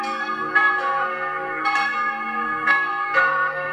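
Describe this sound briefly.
Several swinging church bells, cast by Alexander Buchner in 1923–24, ringing together, heard up close inside the belfry.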